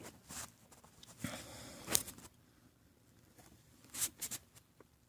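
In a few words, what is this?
handling noise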